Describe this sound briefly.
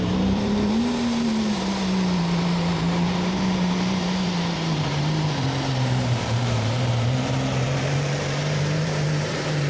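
A pulling tractor's engine running hard under load as it pulls the weight-transfer sled.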